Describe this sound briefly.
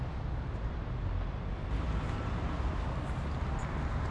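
City street traffic: a steady rumble of passing cars and buses, made of a few spliced clips.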